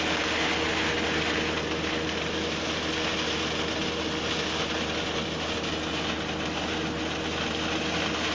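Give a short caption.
Powered peanut stripping machine running steadily, a constant mechanical drone with a steady hum.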